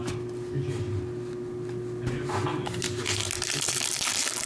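A foil trading-card pack wrapper being torn open by hand, crinkling and tearing. It starts about halfway in and grows loud near the end.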